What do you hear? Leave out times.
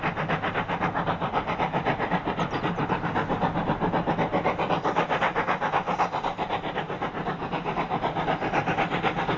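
GWR 57xx-class pannier tank steam locomotive No. 7714 working hard, its exhaust beating in a fast, steady rhythm.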